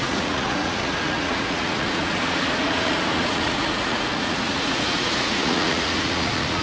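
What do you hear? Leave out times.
Steady rain falling, an even hiss, over a faint steady low hum of city and rail traffic.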